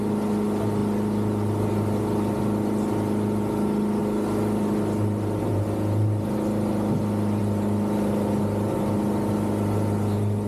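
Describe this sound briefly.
Outboard motor driving a rigid inflatable boat at speed, a steady engine drone with water rushing past.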